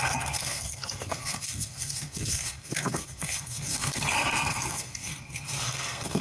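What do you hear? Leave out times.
A new brake light switch being turned by a gloved hand into its threaded bracket at the brake pedal: scattered small clicks and ticks with brief rubbing sounds, fairly quiet.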